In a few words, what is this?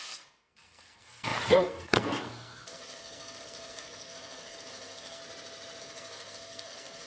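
sanding block, bandsaw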